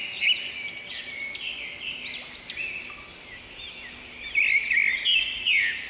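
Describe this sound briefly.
Small birds chirping and twittering in quick, repeated bursts of high calls over a faint steady hum.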